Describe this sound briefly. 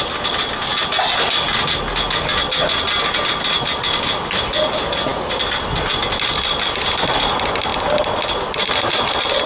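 Chain-link fence rattling and clinking in irregular runs of light metallic clicks as someone grips and climbs it.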